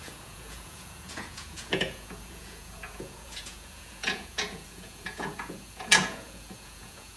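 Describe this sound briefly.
Scattered metal clicks and knocks from a 2009 Buick Enclave's rear suspension knuckle and control arm as they are shifted by hand to line up a bolt hole.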